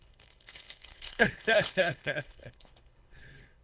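Foil wrapper of a trading-card pack crinkling and tearing as it is ripped open by hand, with a man's voice breaking in loudly over the middle in a few short falling sounds.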